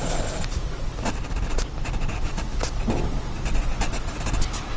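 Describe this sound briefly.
Graphite pencil scratching across drawing paper as it sketches and shades.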